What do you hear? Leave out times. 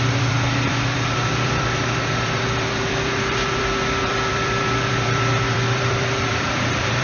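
Steady low hum of running machinery or ventilation, with a few faint steady whining tones above it.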